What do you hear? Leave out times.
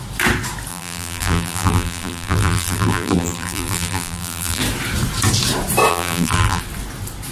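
Irregular handling sounds: soft knocks and clicks of a plastic food container and rustling as raw fish fillets are moved by hand from a plate into it.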